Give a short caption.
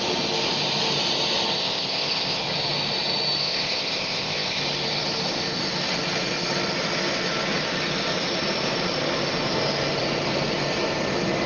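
Airbus A320 jet engines running at taxi power as the airliner rolls slowly in: a loud, steady whine over a broad rush, without change.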